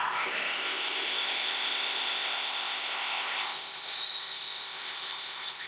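Circular saw fitted with a Diablo Steel Demon 7-1/4-inch, 48-tooth cermet steel-cutting blade, starting with a rising whine that settles to a steady pitch, then cutting through 1/16-inch steel channel. The cut adds a harsher, higher metallic ringing from about three and a half seconds in. Near the end the saw spins down.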